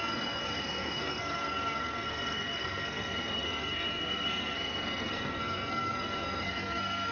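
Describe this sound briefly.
Steady cabin noise inside a CH-53E Super Stallion heavy-lift helicopter in a hover: a dense rumble of rotors and engines with several steady high-pitched whining tones over it.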